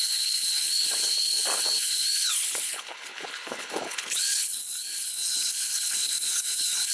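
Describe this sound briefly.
DeWalt angle grinder running with a high whine, its disc grinding down a welded steel bracket on a rear axle housing; the pitch wavers and sags as the disc bites into the metal.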